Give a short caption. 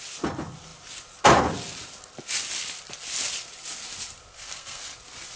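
Footsteps crunching and rustling through leaves and brush.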